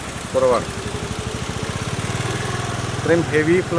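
A motor vehicle's engine running with a rapid, even throb, heard through a pause in the talk and rising slightly before speech resumes.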